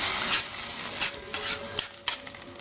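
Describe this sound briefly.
Hot coconut-oil tempering of mustard seeds, shallots and curry leaves sizzling as it hits the curry.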